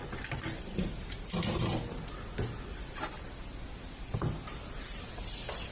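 Handling noise of a router's circuit board and plastic case: scattered light clicks and knocks as the board is lifted out and set down on a workbench, with one firmer knock about halfway through.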